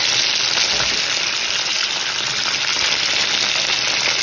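Chicken pieces frying in vegetable oil in a pot: a steady sizzle of bubbling oil.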